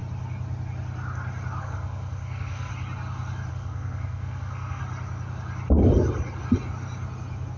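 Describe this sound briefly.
Steady low drone of a tracked multiple rocket launcher's engine running.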